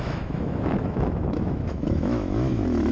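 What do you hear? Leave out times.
Dirt bike engine heard from the bike's own camera while racing a motocross track, revving up hard and backing off again and again through the corners and straights.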